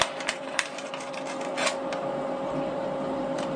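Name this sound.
aluminium slug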